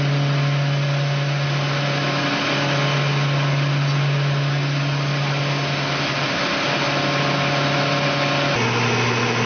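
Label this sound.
airplane engine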